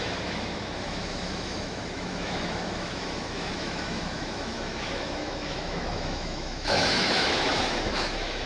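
Corrugated-sheet roll forming machine running steadily with a low hum as a formed metal sheet feeds out through its rollers. A loud hiss cuts in about six and a half seconds in and fades away over about a second.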